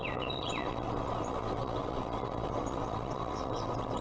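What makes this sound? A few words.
songbird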